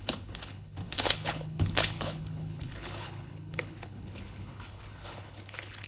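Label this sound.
crinkling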